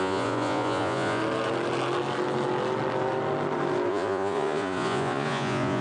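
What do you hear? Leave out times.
Several modified race car engines running hard around an oval track, their overlapping engine notes rising and falling as the cars pass through the turns and down the straight.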